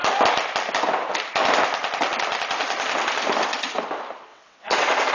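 Paintball markers firing Reball rounds in rapid strings, many shots a second. The firing trails off about three and a half seconds in and starts again abruptly about a second later.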